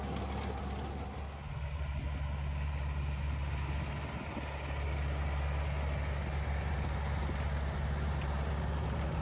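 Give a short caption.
International 885XL tractor's four-cylinder diesel engine running steadily under load while pulling a small square baler through hay.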